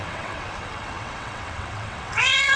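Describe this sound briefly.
Domestic cat meowing repeatedly.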